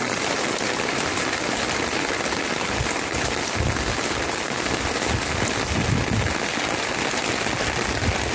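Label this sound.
rain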